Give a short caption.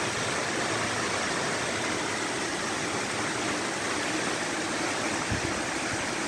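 Floodwater cascading down a stone wall and steps into a swollen river, a steady loud rushing of water.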